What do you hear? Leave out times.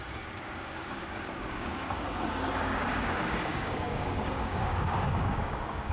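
DJI FPV drone's motors and propellers spinning down after landing.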